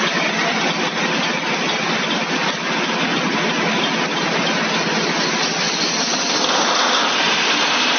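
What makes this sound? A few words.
engine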